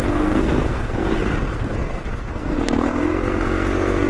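KTM EXC 450's single-cylinder four-stroke engine running open through an Akrapovič exhaust with the dB-killer removed, on the move. The engine note rises as it pulls, drops back, then rises again about three seconds in.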